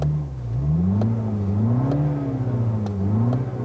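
2018 Mini Cooper Clubman John Cooper Works' turbocharged 2.0-litre four-cylinder revved while parked in Sport mode, heard from the driver's seat. The pitch rises and falls in a few slow blips, the biggest peaking about halfway through, with a deep, aggressive exhaust note.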